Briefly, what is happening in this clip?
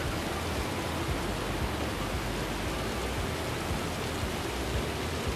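Hot spring water from the yubatake's wooden channels cascading over rocks into a steaming pool: a steady, unbroken rush of falling water.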